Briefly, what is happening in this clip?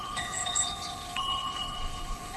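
Wind chimes ringing in the wind, struck at irregular moments so that several long, overlapping tones sound together. A low gusty rumble of wind lies beneath them.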